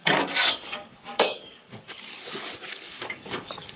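Rubbing and scraping handling noises in an aluminum boat as a small largemouth bass is lifted off the measuring board, with a loud scrape near the start, a sharp click about one and a half seconds in, and a longer hissy scrape after it.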